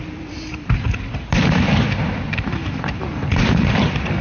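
Aerial fireworks display going off: several sharp bangs, the loudest about one and a half and three and a half seconds in, each trailing off in echo.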